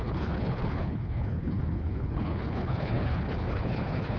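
Wind rushing over a motorcycle rider's camera microphone at road speed, with the motorcycle's engine running underneath, steady throughout.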